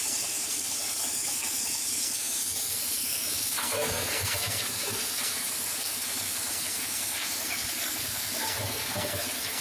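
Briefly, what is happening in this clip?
Coal crusher running: a steady rushing rumble over a low machine hum.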